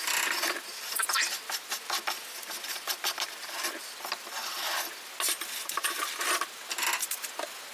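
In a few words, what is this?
sand scraping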